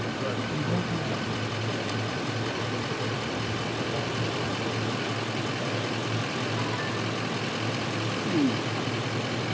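Car engines idling: a steady low hum under a faint murmur of voices.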